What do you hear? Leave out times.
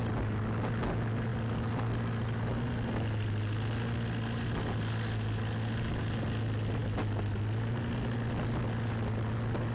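Wooden Thai fishing boat's engine running loud and steady under way.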